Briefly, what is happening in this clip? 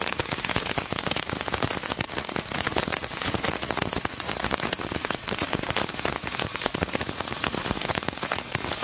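Heavy rain falling hard, a loud, dense crackle of drops that holds steady throughout.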